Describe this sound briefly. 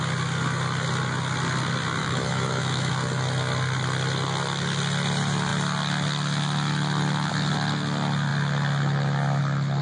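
Small single-engine propeller airplane running steadily as it moves along a grass airstrip.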